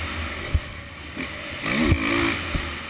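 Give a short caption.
Motocross dirt bike engine heard from on the bike, revving up and easing off again and again as it is ridden around the track. There are rumbling wind noise and frequent sharp knocks.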